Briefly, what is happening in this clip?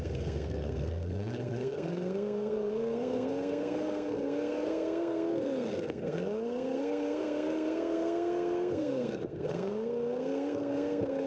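Demolition derby car's engine barking through open exhaust stacks poking up through the hood, revved up and dropped again over and over as the car accelerates and backs off.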